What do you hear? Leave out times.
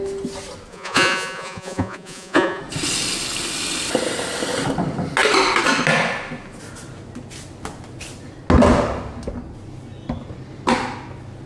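Making a mug of tea: a mug, milk bottle and utensils clinking and knocking on a countertop, with water running.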